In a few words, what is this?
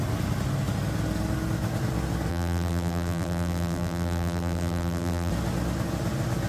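snowmobile engine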